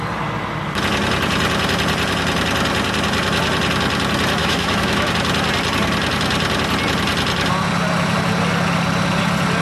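LAV-25 light armored vehicle's diesel engine, a Detroit Diesel 6V53T two-stroke, idling steadily close by, with a low steady drone. It becomes louder and fuller about a second in.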